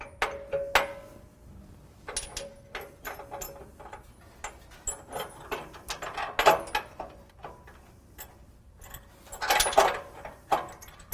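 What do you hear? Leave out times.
Steel bolts, flat and lock washers and nuts clinking and rattling as they are handled and threaded on by hand, irregular small metallic clicks with a few louder clatters.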